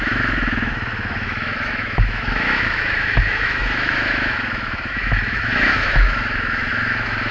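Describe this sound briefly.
Enduro motorcycle ridden over a muddy, rutted forest track, its engine running steadily as heard from a helmet-mounted camera.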